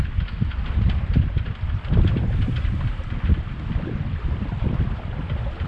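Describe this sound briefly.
Wind rumbling on the microphone in uneven gusts aboard a small sailboat running under its motor.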